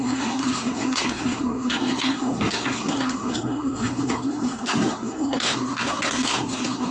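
Plastic packaging crinkling and scissors snipping as a plastic bottle is unwrapped, in irregular sharp clicks and crackles, busiest about four and a half to six seconds in, over a faint steady low hum.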